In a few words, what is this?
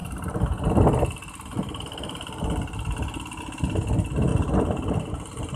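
tractor engine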